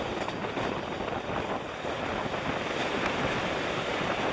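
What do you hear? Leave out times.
Pune–Delhi Duranto Express running at high speed, heard from an open coach door: a loud steady rush of wheels on rails with wind buffeting the microphone.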